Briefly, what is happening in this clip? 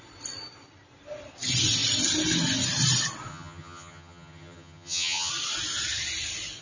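A stream of water poured into a steel pot of rice, urad dal and fenugreek seeds, splashing onto the grains. It comes in two pours.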